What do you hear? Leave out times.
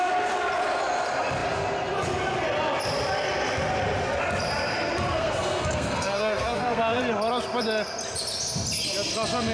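Basketball bouncing on a wooden gym floor during play, with players' voices, echoing in a large sports hall.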